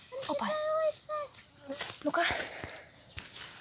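Rustling of a hand-held mesh catching net being brought down and pressed onto grass, with a few small clicks and a loud rustle about two seconds in, among short spoken exclamations.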